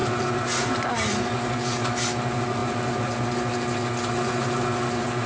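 Steady mechanical hum made of several fixed low tones. About half a second in there are a few brief rustling noises, one with a quick falling pitch.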